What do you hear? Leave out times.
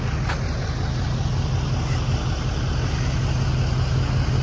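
1998 Freightliner FLD120's Cummins N14 diesel idling with a steady, low pulsing rumble.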